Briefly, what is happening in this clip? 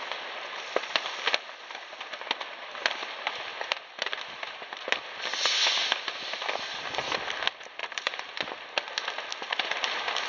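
New Year's fireworks, firecrackers and rockets, going off all at once.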